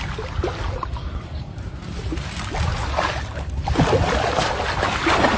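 Muddy water splashing and sloshing as people grapple with a large fish in the shallows, growing louder in the last couple of seconds.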